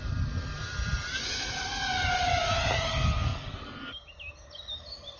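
Eachine Wizard X220 quadcopter's brushless motors whining faintly, the pitch sliding up and down with the throttle, over a low rumble. About four seconds in the rumble drops away and a few bird chirps are heard.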